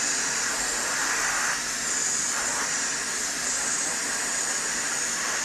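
Hot air rework station set to 170 °C blowing through its handpiece nozzle onto a laptop display bezel: a steady airflow hiss with a faint fan hum, swelling slightly for a moment about a second in.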